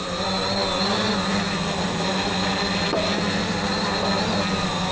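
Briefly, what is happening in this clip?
3D-printed quadcopter's electric motors and propellers buzzing in flight, with a thin high whine; the pitch wavers as the throttle changes.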